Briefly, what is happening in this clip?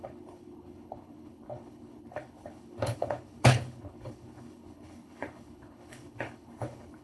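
Scattered clicks and light knocks from a vacuum cleaner motor unit being handled and turned over in the hands.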